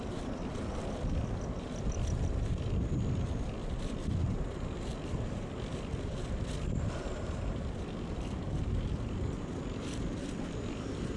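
Wind rumbling on the microphone and bicycle road noise while a YouBike rental bike is ridden along a paved path, with a few bumps and light clicks; the loudest bumps come about four and six and a half seconds in.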